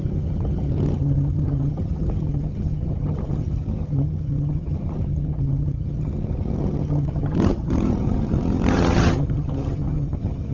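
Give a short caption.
2009 KTM 450 dirt bike's single-cylinder four-stroke engine running under load off-road, revving up and down as the throttle is worked. The engine sound is mixed with heavy rumble and clatter.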